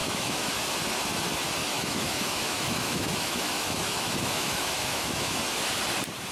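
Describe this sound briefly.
Ōtodoro Falls: water pouring over rock ledges into a plunge pool, a steady, even rush of falling water. Irregular low rumbles of wind on the microphone run under it.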